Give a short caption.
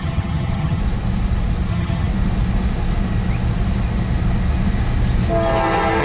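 Low steady rumble of an approaching Norfolk Southern freight train.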